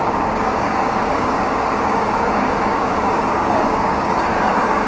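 Steady in-flight cabin noise of a Boeing 737 airliner, a constant roar of engines and airflow heard inside the lavatory at cruise.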